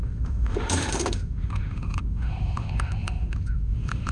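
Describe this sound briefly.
A landed fish and the angler's hands knocking and thumping on a plastic floating dock as the fish is brought in and unhooked.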